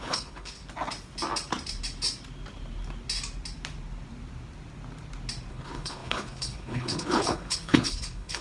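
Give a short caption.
Utility knife scraping through packing tape along a cardboard box, with scattered short scrapes and rustles of the cardboard flaps.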